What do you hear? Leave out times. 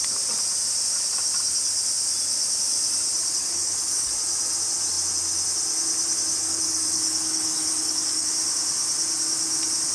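A steady, high-pitched chorus of insects shrilling without a break.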